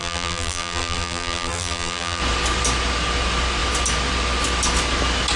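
Computer mouse button clicks: a few faint single clicks spaced about a second apart, then a quick run of louder clicks near the end. A steady faint electrical hum and tone lies under them.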